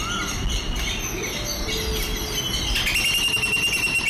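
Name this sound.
animal calls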